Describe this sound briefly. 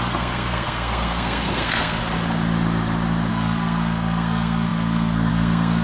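A car driving at a steady pace, heard from outside the body: a steady engine hum with tyre and wind noise.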